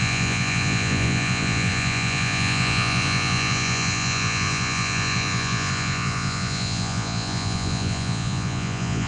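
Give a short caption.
A 2004 Ford F-450's 6.0 L Power Stroke V8 turbodiesel running at idle.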